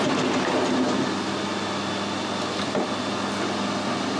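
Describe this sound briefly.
Metal lathe taking a heavy turning cut with a carbide insert tool: steady machine running under the cutting noise.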